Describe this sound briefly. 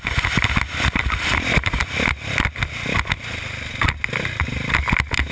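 Motocross bike engine revving hard as the bike is ridden round a dirt track, heard from on board with heavy wind noise and knocks breaking up the sound.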